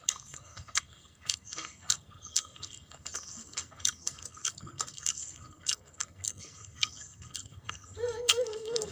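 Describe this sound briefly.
Fingers squishing and mixing watery panta bhat (soaked rice) with fried vegetables on a steel plate: many small, irregular wet clicks and squelches.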